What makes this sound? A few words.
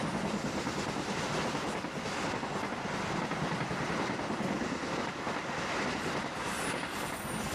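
train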